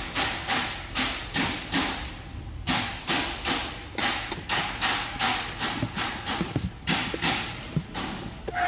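A steady run of sharp thuds at an even pace, about three a second.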